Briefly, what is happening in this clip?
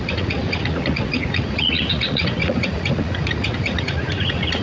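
Heron chicks begging in the nest.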